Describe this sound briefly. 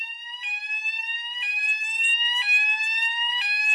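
Building fire alarm sounder going off continuously.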